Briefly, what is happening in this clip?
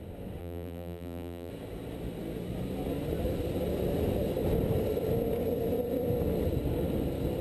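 Nissan Navara D22 4WD driving up a steep dirt hill track, with the engine's low rumble and wind buffeting the outside-mounted camera microphone.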